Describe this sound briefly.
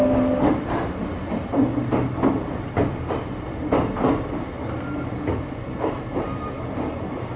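Kintetsu 6620-series electric train running, heard from inside a car as it comes in to a station stop.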